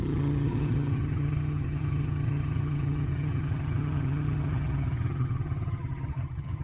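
Honda FourTrax 300 ATV's single-cylinder engine running steadily on the move, then dropping to idle about five seconds in, its slow firing pulses heard one by one.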